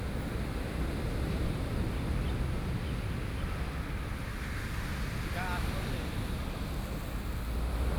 Beibin Park, Hualien City - Sound of the waves
Cloudy day, Sound of the waves, Binaural recordings, Sony PCM D50+ Soundman OKM II
Hualian City, 花蓮北濱外環道, 5 November 2013